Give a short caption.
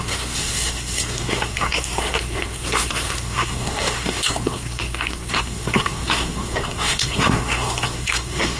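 Close-miked chewing and biting into a Nashville hot fried chicken slider on a soft bun: crunchy breading and wet mouth sounds, with many short, sharp, irregular clicks and crunches.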